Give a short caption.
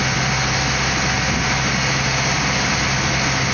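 A water taxi's engine running steadily under way, a constant low hum, with water rushing along the hull.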